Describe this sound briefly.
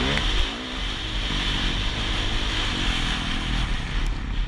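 Motocross dirt bike engine revving up and falling back again and again as the rider works the throttle and gears around the track, with a steady rush of wind noise.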